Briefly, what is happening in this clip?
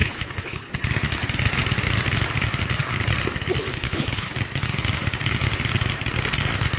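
Fireworks firing at close range from the ground: a continuous barrage of rapid launches and crackling.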